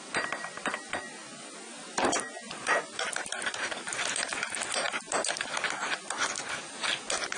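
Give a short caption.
Raw eggs being beaten in a white tray: a utensil clicks and scrapes rapidly against the tray through the egg.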